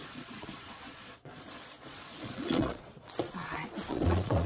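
A cardboard shipping box being handled and opened: cardboard rubbing and scraping, with a few louder knocks and scuffs in the second half as a boxed product is slid out of it.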